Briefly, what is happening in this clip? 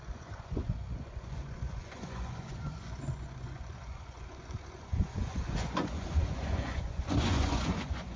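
Nissan Navara pickup's engine running at low revs as it crawls over an off-road axle-twister course, with a few louder surges along the way.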